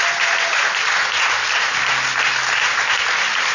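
Congregation applauding: dense, continuous hand clapping from a large audience.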